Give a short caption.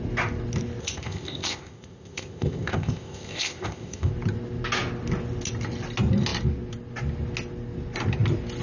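Dillon 650 progressive reloading press being cycled to expand .223 brass cases through expander dies: repeated metallic clicks and clacks of the press and brass cases clinking, stroke after stroke, over a steady low hum.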